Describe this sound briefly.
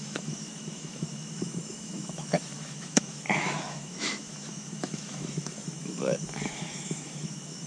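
Steady chorus of night insects with faint rustling and light clicks as hands pick apart a cigarette for its tobacco.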